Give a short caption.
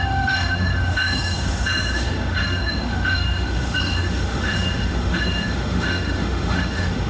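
NJ Transit commuter trains, bi-level coaches and an electric multiple unit, rolling slowly through the terminal's switches: a steady low rumble with wheels squealing in high held tones on the curves, and scattered clacks over the rail joints and frogs.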